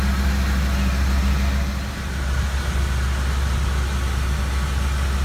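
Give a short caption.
A 2002 Ford F-450's 6.8-litre gasoline V10 idling steadily, a constant low hum.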